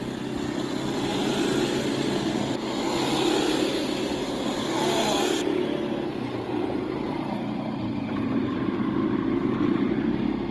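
Quad bike (ATV) engines running steadily as a group rides along a dirt track. Their tone changes abruptly about five seconds in.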